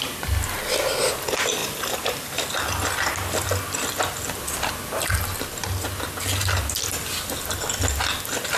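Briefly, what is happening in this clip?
Eating sounds of a person eating noodle soup.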